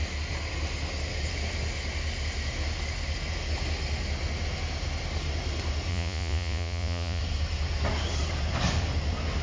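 Freight train's tank and flat cars rolling slowly past on the rails: a steady low rumble with a thin high whine over it, and a couple of knocks near the end.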